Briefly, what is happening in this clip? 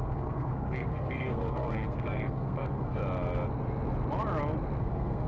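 Steady low drone of a semi truck's engine and road noise heard inside the moving cab. A man's voice is heard in short snatches over it.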